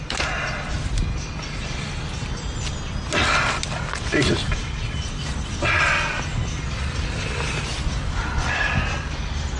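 Brief snatches of quiet speech over a steady low outdoor rumble, with a few small clicks.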